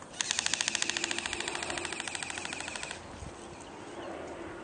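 Airsoft gun firing one long full-auto burst of rapid, evenly spaced cracks that stops about three seconds in.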